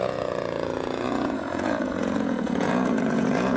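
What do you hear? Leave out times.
DA-60 single-cylinder two-stroke gas engine on its stock muffler, driving the 24x9 carbon propeller of an 87-inch Extra 300 RC aerobatic plane.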